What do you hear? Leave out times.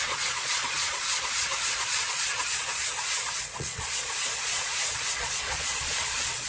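The rough side of a fine-grit sanding sponge rubbed in rapid back-and-forth strokes over a Creality Ender 3 glass print bed: a steady scratchy hiss. The glass surface is being roughened for better print adhesion.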